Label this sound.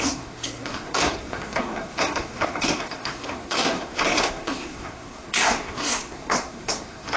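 spatula scraping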